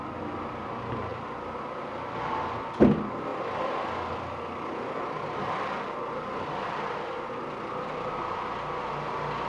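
Oreck Orbiter floor machine's electric motor running steadily, with one sharp knock about two and a half seconds in.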